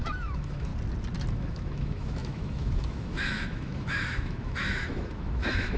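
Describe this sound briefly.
A crow cawing.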